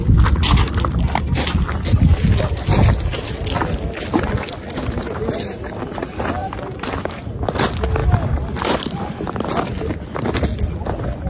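Footsteps crunching irregularly on loose, rounded river pebbles, a series of sharp clicks and crunches, with faint voices now and then.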